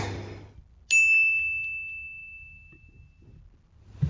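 A single high, bell-like ding struck about a second in, ringing on one clear tone and fading away over about a second and a half: a chime effect marking a title card.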